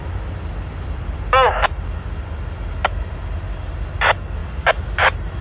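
Steady low rumble of diesel locomotives in a rail yard, with six short, sharp chirps scattered through it.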